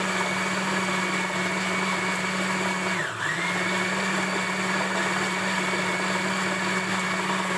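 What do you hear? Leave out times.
Countertop blender motor running at a steady speed, grinding raw rice grains with milk into a fine liquid.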